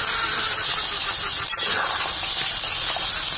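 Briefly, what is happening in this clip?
Chicken curry with whole potatoes sizzling in a metal kadai, with a metal spatula stirring and scraping, clicking against the pan now and then. The sizzle comes from a little water just added to the hot, well-fried masala and fades slowly as it cooks off.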